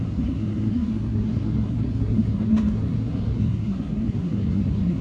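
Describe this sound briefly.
Steady low hum and rumble inside a Boeing 777 cabin as the jet taxis on its idling engines, with a single light click late on.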